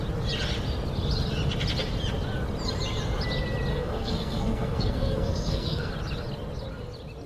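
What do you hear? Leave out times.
Birds chirping and whistling over a steady outdoor background noise.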